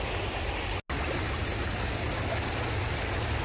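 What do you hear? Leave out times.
Shallow river current running over a rocky bottom.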